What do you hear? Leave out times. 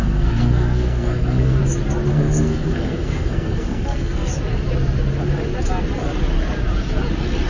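Busy city street ambience: a crowd of people talking over the steady noise of traffic.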